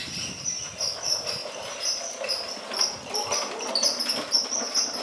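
High-pitched chirping: short notes repeating about three to four times a second, unbroken.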